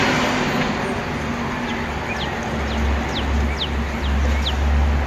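Jet noise from a FedEx Airbus A300F4-605R twin-engine freighter fading as it climbs away, with a low rumble underneath. A small bird calls over it, about eight short, quickly falling chirps from about two seconds in.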